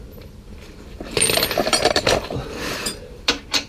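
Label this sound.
wrench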